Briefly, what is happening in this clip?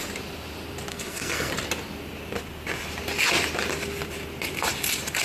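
Scraps of scrapbook paper rustling as hands pick through and handle them.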